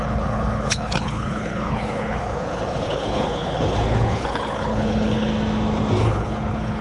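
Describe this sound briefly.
Heavy wrecker's diesel engine running steadily, with sharp metallic clanks of the snatch block, hook and chain being handled a few times.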